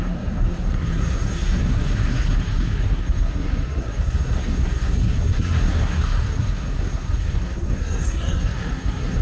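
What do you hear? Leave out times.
Busy city street traffic: cars and vans running past close by.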